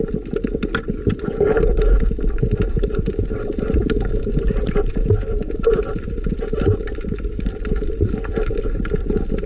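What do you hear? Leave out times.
Muffled underwater sound picked up by a submerged camera on a coral reef: a steady low hum and rumble of water with many scattered clicks and knocks.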